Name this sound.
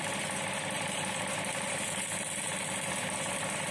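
motor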